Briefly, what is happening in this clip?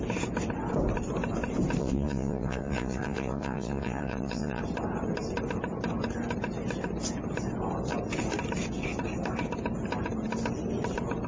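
Crows tapping on a skylight and roof overhead: faint, irregular clicking taps throughout.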